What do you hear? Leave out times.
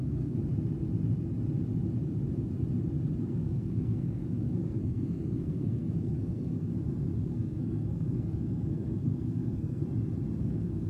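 Airliner cabin noise in flight: a steady low rumble of engines and airflow heard from a window seat.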